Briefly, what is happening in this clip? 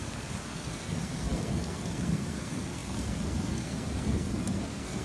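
Steady rain falling, with rolling thunder rumbling low underneath.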